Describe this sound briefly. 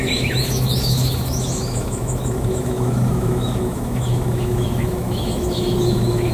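Wild birds chirping and calling in woodland, in scattered runs, over a steady low hum.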